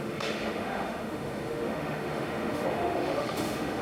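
Steady background hum of a subway station's interior, with one sharp click about half a second in and a fainter tick near the end.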